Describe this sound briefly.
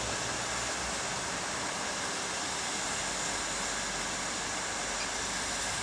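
Steady hiss of steam from the standing 241P 17 steam locomotive, still in steam.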